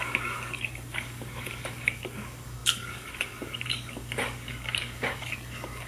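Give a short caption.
Close-miked chewing and wet, sticky mouth sounds of saucy seafood boil being eaten, with sharp crackles and smacks as the food is pulled apart by hand.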